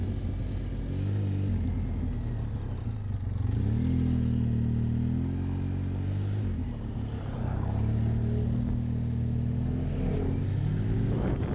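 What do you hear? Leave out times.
ATV (quad bike) engine running while ridden, its pitch rising and falling as the throttle opens and eases.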